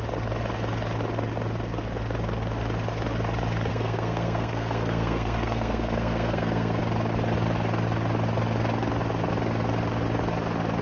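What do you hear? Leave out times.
Helicopter flying low overhead.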